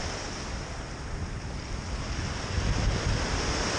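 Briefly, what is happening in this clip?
Small Lake Superior waves breaking and washing up a gravel beach.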